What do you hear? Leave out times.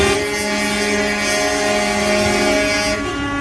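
Several semi-truck air horns sounding at once in overlapping, held tones of different pitches.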